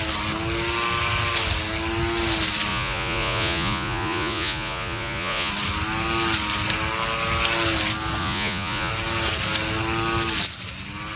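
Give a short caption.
Homemade cordless grass trimmer driven by a 775 DC motor, whining at a high pitch that sags and recovers again and again as the blade bites into leafy ground cover, with quick ticks and swishes from the cutting head striking the plants.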